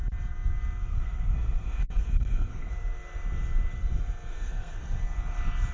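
Electric Vario Dauphine AS 365 scale model helicopter hovering low and setting down, with the steady whine of its electric motor and rotor over a heavy low rumble.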